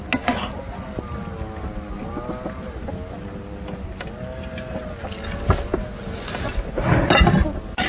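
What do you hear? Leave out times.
Wooden spoon clinking and scraping against a clay serving platter and ceramic plates as stew is dished out.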